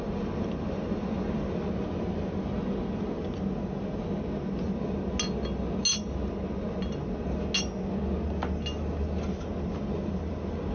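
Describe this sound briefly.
Steel parts of a blacksmith's guillotine tool clinking and knocking together as a die is set into its guides: about nine short metal clinks, spread unevenly, over a steady low hum.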